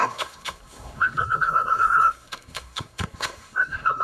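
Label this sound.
puppy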